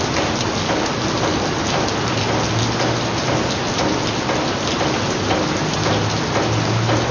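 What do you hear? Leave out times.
Steady rain, with water dripping off the roof eave close by.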